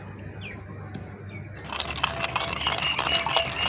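Wooden pestle (danda) knocking and churning in a clay kundi bowl, mashing strawberries into milk for a hand-made milkshake. The rapid clicking knocks start about two seconds in.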